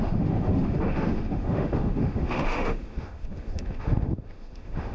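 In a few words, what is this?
mountain bike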